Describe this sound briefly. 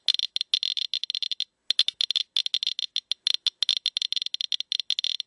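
Geiger counter clicking.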